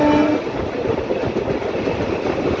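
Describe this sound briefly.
Train horn sounding repeatedly over the steady rumble of a running train: two short blasts.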